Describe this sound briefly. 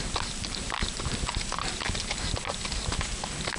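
A horse walking on a gravel road: its hooves clop and crunch on the loose stones in an uneven run of sharp steps.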